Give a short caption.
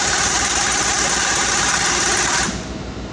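Pneumatic impact wrench driving a long extension into a diesel engine, hammering in bursts: a brief blip.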